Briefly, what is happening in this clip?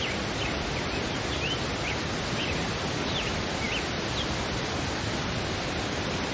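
Steady rush of a waterfall pouring into a pool, with many short, high bird chirps scattered over it.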